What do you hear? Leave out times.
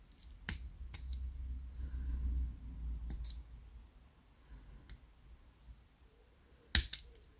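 Lever pick and tension tool working inside an ERA 975 five-lever padlock, giving scattered sharp metallic clicks as the levers are lifted under light tension.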